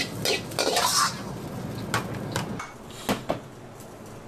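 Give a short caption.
Food sizzling in a hot pan while a metal utensil stirs and knocks against it in a series of sharp clacks.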